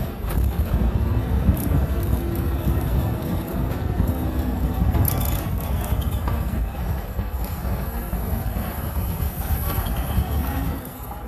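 Bus engine and road noise heard from inside the driver's cab while driving: a steady low rumble. It eases off about a second before the end as the bus slows behind traffic.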